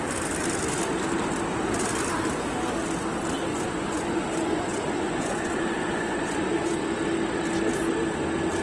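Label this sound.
jet engine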